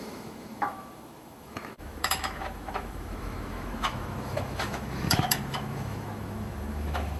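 Scattered light metallic clicks and knocks as a three-jaw chuck on a small rotary table is handled and nudged on a pillar drill table to centre the work. A low steady hum comes in about one and a half seconds in.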